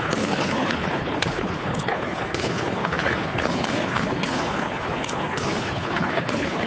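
Aerial fireworks display: a dense, continuous barrage of shell bursts and launches, with many sharp cracks over a steady rumble.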